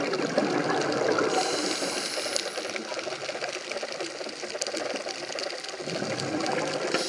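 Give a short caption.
Underwater sound of a diver breathing.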